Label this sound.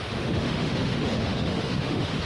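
wind noise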